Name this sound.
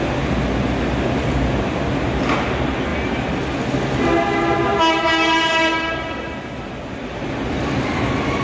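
car horn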